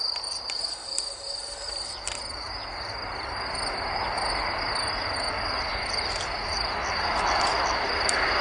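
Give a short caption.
Airbus A330 jet engines on landing.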